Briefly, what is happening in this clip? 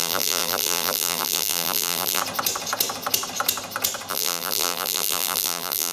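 Small homemade compressionless two-stroke combustion engine running.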